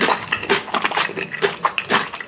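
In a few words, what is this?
chewing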